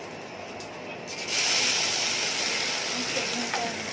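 Egg-and-vegetable omelette batter hitting hot oil in an aluminium pan: a sudden loud sizzle starts about one and a half seconds in and goes on steadily as the batter spreads and fries.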